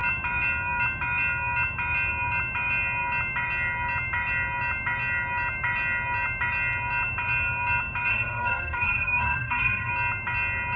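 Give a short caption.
Railroad grade-crossing warning bell ringing over and over at an even pace while the gates are down.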